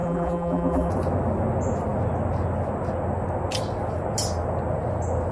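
Outdoor ambience: a steady background hiss with a few faint, short, high chirps, and two sharp clicks about half a second apart just past the middle.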